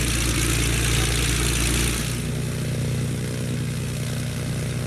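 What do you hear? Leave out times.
Small single-engine propeller aircraft's piston engine running.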